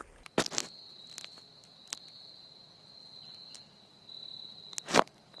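An insect calling with a steady high-pitched trill that breaks off briefly about four seconds in and resumes. A few crunching footsteps on dry leaf litter and twigs; the loudest comes about five seconds in.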